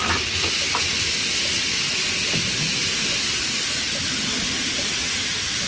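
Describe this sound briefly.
N-gauge model trains running on KATO Unitrack, giving a steady high-pitched hiss and whir from their small motors and wheels, with a few light clicks.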